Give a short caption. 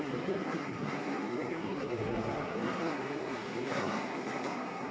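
Commuter electric train pulling away from the platform: its motors whine, rising in pitch as it gathers speed, over the steady noise of the train running on the rails.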